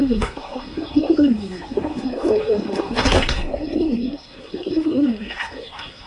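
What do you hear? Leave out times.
A flock of Indian high-flyer pigeons cooing, one low swooping coo after another with calls overlapping.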